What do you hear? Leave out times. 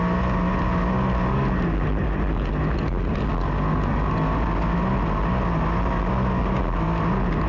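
Onboard sound of a USAC sprint car's V8 running hard on a dirt oval.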